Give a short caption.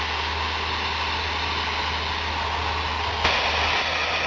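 Sandblasting: a loud, steady rushing hiss of abrasive blasting over a low engine drone.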